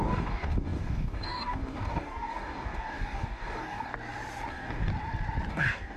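Electric mountain bike motor whining steadily under load on a steep dirt climb, its pitch dipping slightly, over the rumble of the tyres on the trail. A short sharp squeak about five and a half seconds in.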